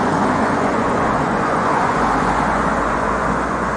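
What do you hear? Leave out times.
Motor vehicles passing close by on a mountain road.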